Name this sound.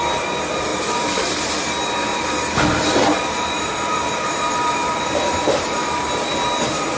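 vacuum cleaner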